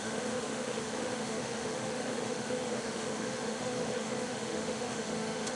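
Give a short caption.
Steady hum of the running EVG 520IS wafer bonder station, several steady tones over a noise bed. A few faint clicks sit on top of it.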